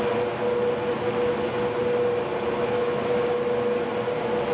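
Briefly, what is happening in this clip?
San Francisco cable car powerhouse machinery running: the drive motors and big winding sheaves that pull the street cables make a loud, steady mechanical hum with a constant whine.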